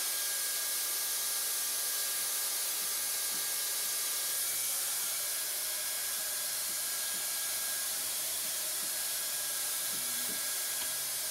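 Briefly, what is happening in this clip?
Hand-held hot-air welding gun blowing steadily with a faint motor whine while heat-welding TPO roofing membrane, with a few light knocks.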